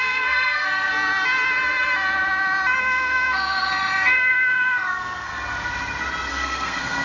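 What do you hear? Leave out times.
Two-tone sirens of several German fire service vehicles, the high and low notes alternating steadily, with more than one siren sounding at once and out of step.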